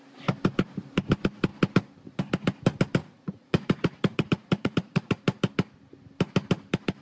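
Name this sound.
hammer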